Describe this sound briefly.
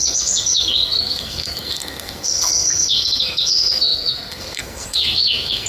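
Small forest birds chirping and singing, with short calls coming and going throughout, over faint scattered clicks.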